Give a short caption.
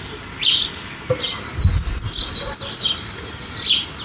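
Several wild songbirds singing, with quick high chirps, trills and repeated phrases overlapping.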